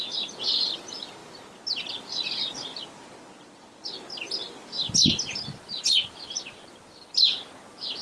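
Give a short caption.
Small birds chirping in many short, high calls, with a few low thumps in between.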